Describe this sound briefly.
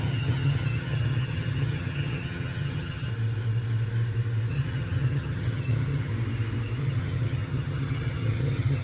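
Supercharged Ford Mustang GT's 4.6-litre V8 idling steadily.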